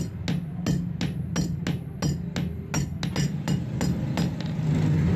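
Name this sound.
hammer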